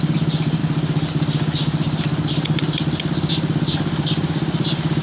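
A small engine idling steadily, a low chugging hum of about a dozen even beats a second.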